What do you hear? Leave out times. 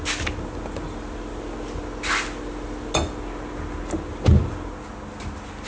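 Gloved hands handling a wooden plane handle inside a sandblast cabinet.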